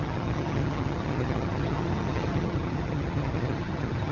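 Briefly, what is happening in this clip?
Heavy diesel machinery running with a steady low rumble: a truck-mounted telescopic crane working as its boom extends.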